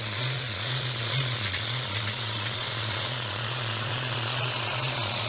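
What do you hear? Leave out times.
Pulling tractor's diesel engine running flat out under full load while dragging a weight-transfer sled.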